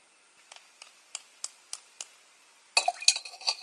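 A watercolour brush tapping against a hard container in light clinks, about three a second, then a quick run of louder sharp taps about three seconds in as paint is flicked off the brush in spatters onto the paper.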